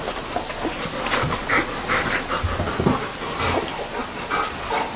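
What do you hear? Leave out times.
A litter of two-week-old Bernese Mountain Dog puppies nursing from their mother.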